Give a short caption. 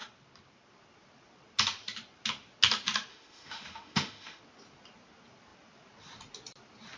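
Typing on a computer keyboard.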